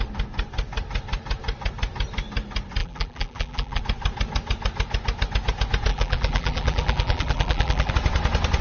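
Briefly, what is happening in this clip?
Tractor engine sound, a diesel running with a fast, steady chug throughout.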